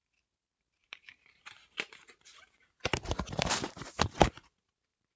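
Game cards being handled: a card slid off the front of a deck and moved to the other hand, making small papery scrapes and clicks, then a louder stretch of card-on-card rubbing and flicking between about two and a half and four and a half seconds in.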